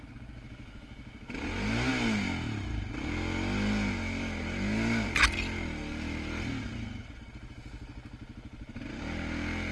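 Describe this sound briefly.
ATV engine running under load on a rocky trail, revving up and falling back several times, with clattering and scraping over rock. A single sharp knock comes late on.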